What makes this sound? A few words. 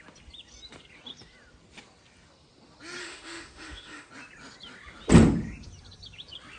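birds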